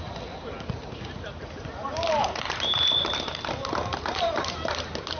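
Football players' shouts on an outdoor pitch, with a scatter of sharp smacks from about one and a half seconds in and a short, steady referee's whistle about two and a half seconds in.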